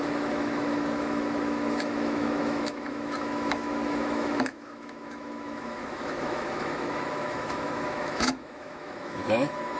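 Steady electrical or mechanical hum with low steady tones, over which an EEPROM puller clicks lightly a few times as a chip is rocked out of its socket on a sewing machine's control board. The hum drops about halfway through.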